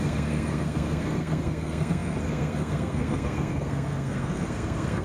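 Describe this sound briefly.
Steady engine drone and wind rush from the roof of a moving vehicle.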